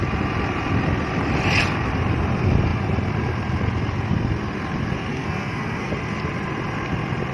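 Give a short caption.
Wind buffeting the microphone on a moving motorcycle, with the engine running underneath and its pitch slowly rising and falling as the speed changes.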